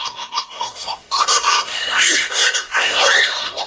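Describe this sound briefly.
A toddler girl laughing hard, unstoppable giggles and belly laughs in long bouts with short breaks between them.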